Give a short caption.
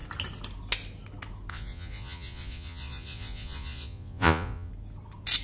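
The hook-and-loop fastener holding a plastic toy pear together tears apart as a toy knife cuts the pear in two.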